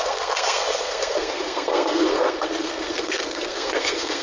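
Rustling and handling of a motorcycle helmet's fabric cheek pad, with scattered small clicks and one sharp click about four seconds in.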